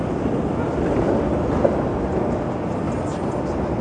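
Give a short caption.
City street traffic: a steady rush of passing vehicles.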